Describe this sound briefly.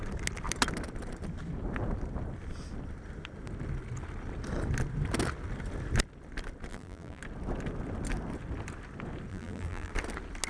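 Mountain bike ridden over a rough dirt singletrack, heard from a camera mounted on the bike: a continuous rumble of tyres on the trail with frequent sharp knocks and rattles of the bike over bumps.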